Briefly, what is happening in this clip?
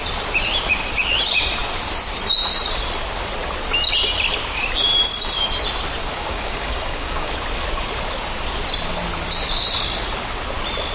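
Songbirds chirping and singing in short, high phrases scattered throughout, over a steady soft hiss.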